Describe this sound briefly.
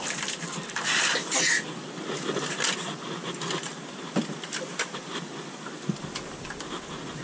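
Handling sounds of landing a small fish on a spinning rod: scattered clicks and knocks as the reel is wound and the fish is lifted and gripped.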